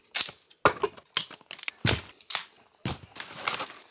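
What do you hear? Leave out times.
Dead, partly rotten branches cracking and snapping as they are broken up by hand for firewood: a steady run of sharp, irregular cracks and splintering snaps.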